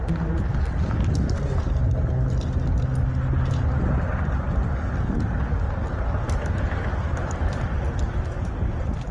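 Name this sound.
background noise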